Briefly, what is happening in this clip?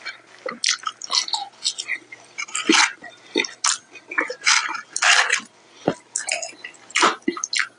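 Close-up chewing and mouth sounds of a person eating McDonald's French fries: irregular wet smacks and clicks of lips and tongue.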